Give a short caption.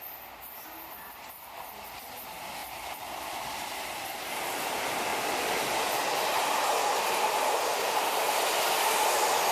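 Diesel-hauled charter train of Pullman coaches passing at speed.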